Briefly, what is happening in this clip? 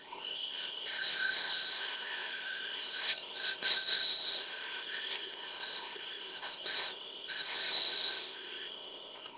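Wood lathe spinning up with a steady motor hum while a turning tool cuts inside a hollowed algarrobo colorado (carob) vase, in several bouts of scraping, hissing cutting noise.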